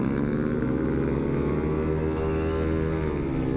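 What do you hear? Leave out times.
Honda Vario scooter's single-cylinder engine running hard at highway speed, about 84 to 108 km/h, with wind noise on the microphone.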